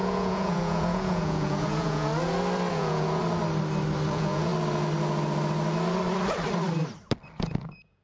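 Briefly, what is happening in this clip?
A 250-size FPV racing quadcopter's brushless motors and propellers whine loudly close to the onboard camera, the pitch rising and falling with throttle.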